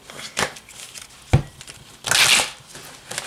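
A deck of cards being shuffled by hand: a few soft knocks of the deck, then a short loud riffling rush of cards about two seconds in.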